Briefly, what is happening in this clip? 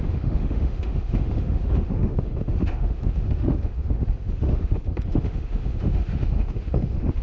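Wind buffeting the microphone of a GoPro action camera on a cross-country mountain bike being ridden on a dirt fire road. Under it run the rumble of the tyres on dirt and the steady clicking and rattling of the bike over the rough surface.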